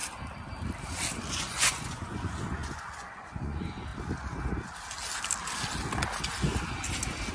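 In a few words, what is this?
footsteps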